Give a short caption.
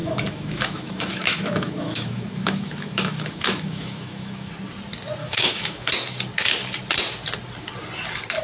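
Wooden popsicle-stick parts clicking and tapping together as they are handled, slid and fitted by hand on a cutting mat. The clicks are sharp and irregular and come in several quick clusters.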